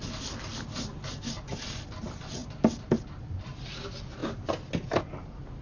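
Hands sliding and handling thin wooden dulcimer panels on a workbench: wood rubbing and scraping, with a few sharper light knocks about halfway through.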